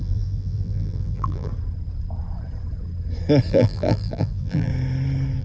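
Wind buffeting the microphone, a steady low rumble under a few spoken words.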